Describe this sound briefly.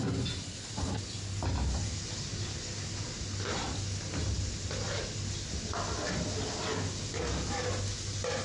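Kitchen work with metal pans: a steady hiss under scattered clinks and knocks of pans and a spatula against pots while rice is washed and tipped into a cooking pot.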